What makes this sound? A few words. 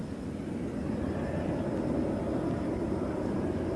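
jet engine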